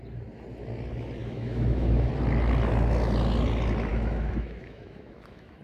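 A loud engine passing close by, swelling over a couple of seconds and dropping away sharply a little after four seconds in.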